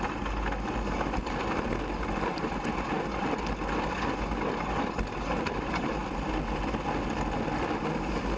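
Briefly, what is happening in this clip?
In-car sound of a dirt-track race car's engine easing off under caution.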